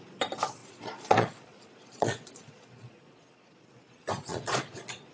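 Knife slicing vegan char siu on a bamboo cutting board: sharp knocks of the blade reaching the board, a few in the first second and a half, one more a second later, then a quick run of several near the end.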